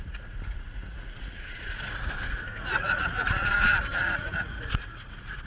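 Low, steady rumble of a car engine and wind at an open window, with a voice calling out briefly about three seconds in.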